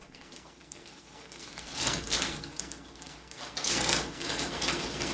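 Clear plastic parts bag crinkling and rustling as plastic model-kit sprues are handled and pulled out of it, in irregular crackles that pick up about two seconds in.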